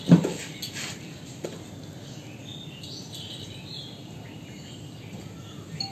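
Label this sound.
outdoor ambience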